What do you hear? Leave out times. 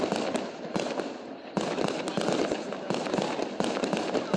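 Fireworks going off: a dense, continuous run of sharp pops and crackles.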